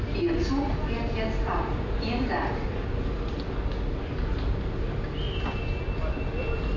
hannover, hbf, gleis 12 ansage
auf den gleisen am frühen abend, eine zugansage
soundmap nrw:
social ambiences, topographic field recordings